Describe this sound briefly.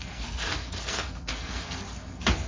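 Clear plastic takeaway bag crinkling and rustling as food is unpacked.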